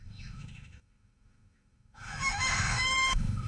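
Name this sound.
rooster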